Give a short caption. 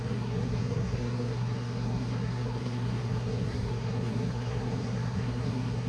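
Steady electrical mains hum from a PA sound system over a faint hiss of room noise.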